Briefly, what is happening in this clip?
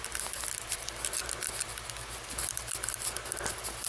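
Rapid, irregular wet clicking of a metal tongue ring against the teeth, made right at a microphone held to the mouth behind a face mask.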